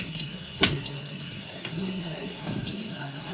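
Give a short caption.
Sliced onions frying in hot mustard oil in an aluminium karahi: a steady sizzle full of small crackling pops.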